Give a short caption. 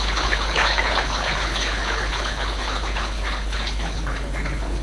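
Audience applauding.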